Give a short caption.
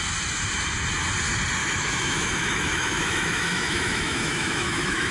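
Radio-controlled scale model F-15 Eagle jet's engine running at taxi power, a high whine that rises and falls slowly in pitch. Underneath it is an uneven low rumble of wind on the microphone.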